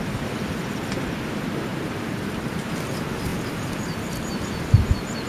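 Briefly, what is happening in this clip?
Steady outdoor background noise.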